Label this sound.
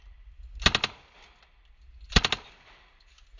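submachine gun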